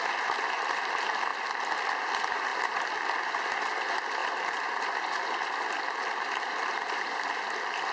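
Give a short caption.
Audience applauding.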